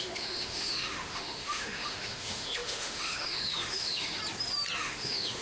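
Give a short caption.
Chickens clucking now and then, over a steady run of short, high, falling bird chirps. A few sharp clicks cut in.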